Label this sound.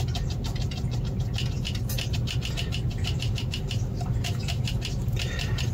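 paintbrush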